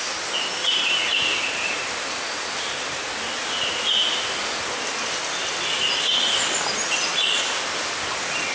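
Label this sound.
forest ambience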